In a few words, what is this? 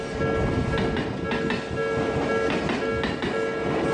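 level crossing bell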